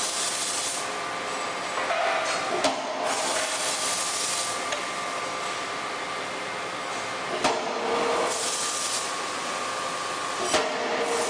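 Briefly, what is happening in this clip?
Die forging hammer working a red-hot billet.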